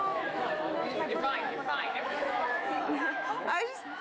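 Chatter of many young voices talking over one another, no single voice standing out.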